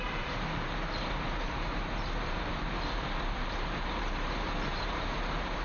Recorded from hotel balcony in the morning.